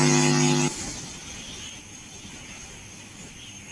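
A steady electrical hum that cuts off suddenly about a second in, followed by near silence.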